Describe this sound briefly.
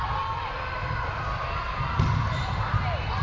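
Volleyball gym ambience: voices and crowd chatter, sneakers squeaking on the court floor, and the ball being struck.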